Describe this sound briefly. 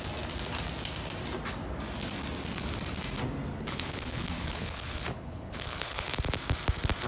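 Stick arc welding on a truck bed's steel floor plate.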